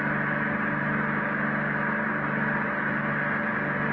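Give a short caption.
Automatic jet car wash running: a steady hiss of high-pressure water spray over a low machine hum that pulses slowly and evenly.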